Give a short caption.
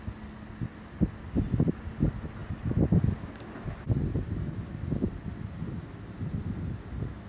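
Wind buffeting the microphone in uneven low gusts.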